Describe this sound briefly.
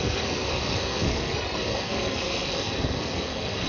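Jet engines of a Japan Airlines Boeing 767 at taxi power: a steady rumbling hiss with a thin high whine held over it.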